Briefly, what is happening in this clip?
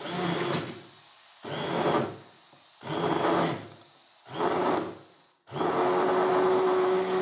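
Electric hand blender churning banana and milk in a glass. After a few faint taps, its motor runs in a string of pulses, spinning up and down with each.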